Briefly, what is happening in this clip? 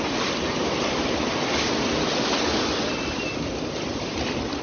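Ocean surf washing on a beach, a steady rushing noise, with wind buffeting the microphone.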